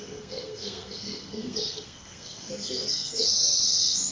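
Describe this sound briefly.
Small birds chirping.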